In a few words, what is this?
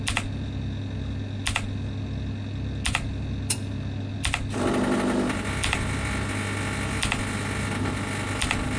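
click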